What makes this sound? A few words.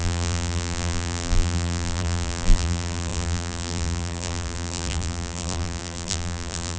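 stream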